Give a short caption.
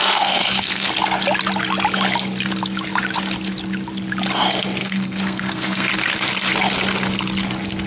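Water splashing and trickling through a mesh keepnet as it is dipped and shaken in the river shallows to release a catch of small white bream.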